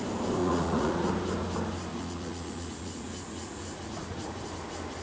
Wenquan Rd., Jhiben - In the roadside
Cicadas, Traffic Sound, Dogs barking
Zoom H2n MS +XY